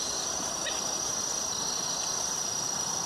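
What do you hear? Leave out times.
Insects trilling steadily and high-pitched on a lakeshore.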